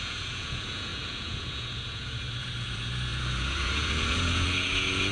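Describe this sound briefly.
Kawasaki ZRX1200's inline-four engine running on the move, its pitch rising several times as the bike accelerates, over steady wind rush on the microphone.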